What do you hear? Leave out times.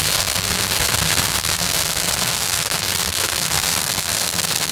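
Cutting Edge 'Watching You' fountain firework catching and spraying, a steady loud hiss with fast, dense crackling.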